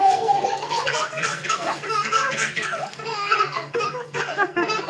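Baby laughing, a run of short high-pitched laughs.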